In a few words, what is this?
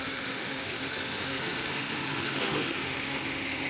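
tractor engine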